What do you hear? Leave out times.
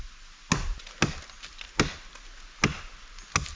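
Wood being chopped with a bladed tool.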